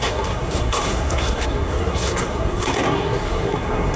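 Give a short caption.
Aluminium stepladder being handled and set against a wooden rack: a scatter of sharp clanks and knocks.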